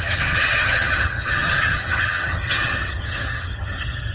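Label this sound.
breathing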